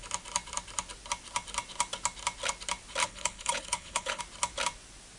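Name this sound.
floppy drive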